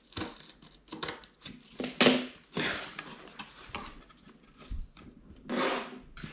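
Scissors snipping and sliding through packing tape on a cardboard box, with irregular clicks and short scraping rustles of cardboard as the end flap is worked open; the loudest scrapes come about two seconds in and again near six seconds.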